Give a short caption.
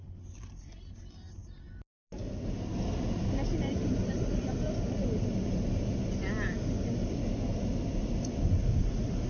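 Steady low rumble of car cabin noise, engine and road, inside a car. A muffled voice is faintly mixed in under it.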